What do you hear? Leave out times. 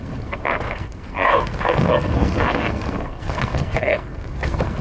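Handling noise from a car door's wiring harness: irregular rustling and scraping of rubber boot, plastic connector and cables being pulled and pushed by gloved hands.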